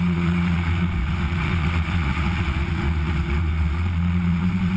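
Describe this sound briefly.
Legend car's Yamaha four-cylinder motorcycle engine under racing load, heard onboard.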